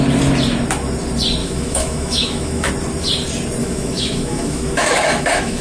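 Small bird singing short falling chirps about once a second. About four and a half seconds in there is a brief clatter as a cooking pot is set down on a portable gas stove.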